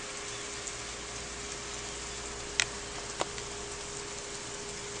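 Steady hiss of falling rain with a faint steady hum under it. Two sharp clicks come just past the middle, about half a second apart.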